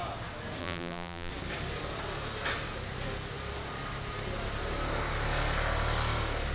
自強市場, Dadu Dist., Taichung City - traditional market
in the traditional market, traffic sound, Being sorted out, Cleaning up the market, Binaural recordings, Sony PCM D100+ Soundman OKM II